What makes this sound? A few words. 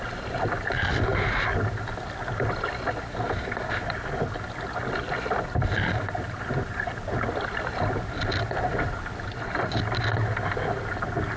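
water splashing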